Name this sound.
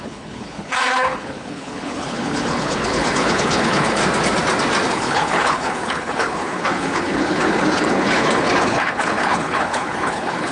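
train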